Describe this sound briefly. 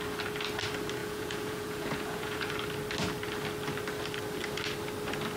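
Model train rolling slowly along the layout track.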